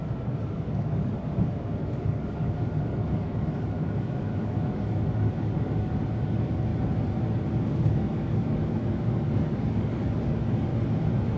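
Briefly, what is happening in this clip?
2016 Audi S8 Plus twin-turbo V8 under full-throttle acceleration from a standstill, heard from the cabin.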